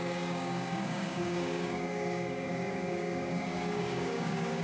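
An 8-inch slow-speed bench grinder running steadily with a buffing wheel fitted, giving a continuous motor hum while a steel cleaver blade is polished against the wheel.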